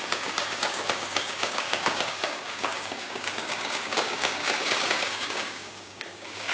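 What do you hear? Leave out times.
Dry red split lentils shaken from a plastic bag into a steel pot of pumpkin and water: a dense, rapid patter of many small ticks, with the bag rustling.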